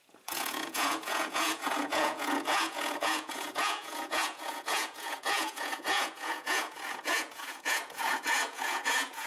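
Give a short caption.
Antique hand saw cutting across a thin wooden board.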